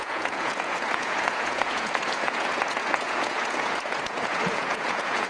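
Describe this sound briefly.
A choir and audience clapping their hands: long, even applause with no break.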